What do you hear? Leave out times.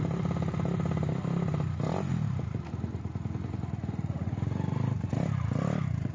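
Dirt bike engine running steadily close by, with a few short knocks and clatters along the way.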